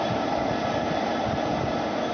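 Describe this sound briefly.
Class 66 diesel locomotive's two-stroke V12 engine running steadily while the locomotive stands at the platform.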